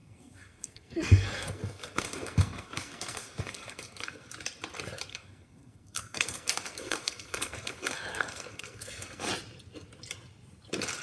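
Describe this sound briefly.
Snack bag crinkling and rustling in irregular bursts.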